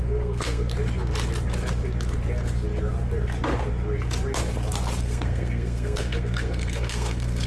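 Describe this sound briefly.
Clear plastic wrapper of a trading-card pack being torn open and crumpled, crinkling in several bunches, with a few sharp ticks as the cards are handled. A steady low hum runs underneath.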